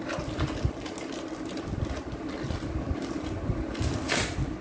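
Parcel packaging being forced and torn open: irregular scraping and crackling with small clicks, then one sharp rip a little past four seconds in.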